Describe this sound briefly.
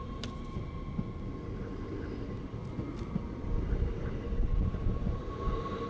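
NS Sprinter Lighttrain (SLT) passenger train rolling past close by: a steady rumble of wheels on rail under a steady high whine.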